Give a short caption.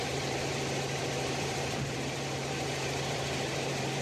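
Light helicopter in flight heard from inside the cabin: a steady drone of engine and rotors with a strong, even low hum.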